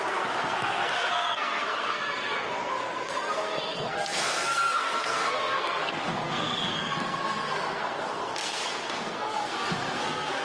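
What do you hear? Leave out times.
Rink-hockey arena sound: many voices of the crowd and players talking and shouting in the hall, with sharp knocks of the hard ball and sticks against the boards now and then.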